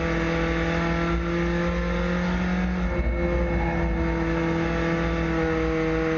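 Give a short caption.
Chevrolet Cavalier street stock race car's engine at racing speed, heard from inside the cockpit as a steady loud drone.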